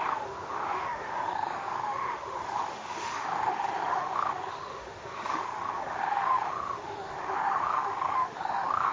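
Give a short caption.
A large flock of sandhill cranes calling, many short calls overlapping without a break into a dense chorus.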